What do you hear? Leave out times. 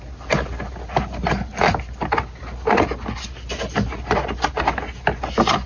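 Scattered light clicks and taps of hard plastic parts being handled and fitted on an RC truck chassis.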